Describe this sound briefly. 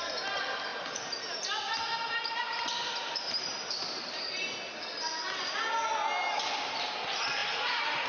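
Basketball being dribbled and bounced on an indoor court during a game in a sports hall, with voices of players and spectators calling throughout.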